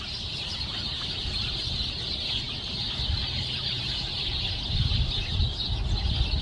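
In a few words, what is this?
birds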